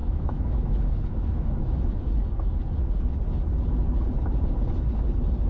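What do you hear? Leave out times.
Truck driving, with a steady low rumble of engine and road noise.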